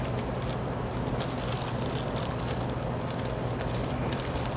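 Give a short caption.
Parchment paper being folded and crimped by hand to seal a papillote packet, a quick run of small crinkles and ticks, over a steady low hum.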